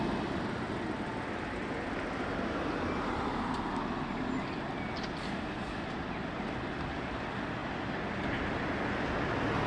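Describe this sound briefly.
Road traffic passing, with the diesel engine of a Scania P340 aerial ladder fire engine running as it rolls out of its station bay.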